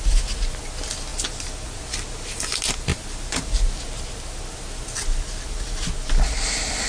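Trading cards being handled on a table: scattered light clicks and taps of card stock, with a short sliding rustle near the end as a stack is picked up and squared in the hands.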